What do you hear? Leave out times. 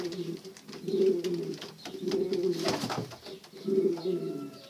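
Domestic pigeons cooing.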